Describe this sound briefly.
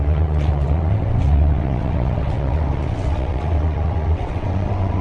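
Volvo B8RLE city bus heard from inside the cabin, its Volvo D8K six-cylinder diesel running steadily under load with a strong low drone.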